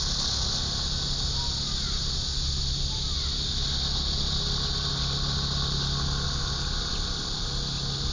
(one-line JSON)
{"title": "Ln., Sec., Guoji Rd., Taoyuan Dist. - Cicadas and Birds sound", "date": "2017-07-05 16:57:00", "description": "Cicadas and birds, In the square of the temple", "latitude": "24.97", "longitude": "121.29", "altitude": "118", "timezone": "Asia/Taipei"}